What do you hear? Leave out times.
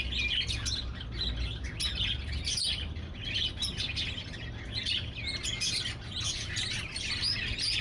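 A chorus of small birds chirping and twittering, many calls overlapping, over a steady low hum; it starts and stops abruptly.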